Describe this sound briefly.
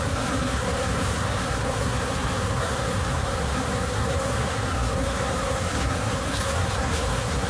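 Bees buzzing steadily as they forage for pollen in cactus flowers, an even hum throughout.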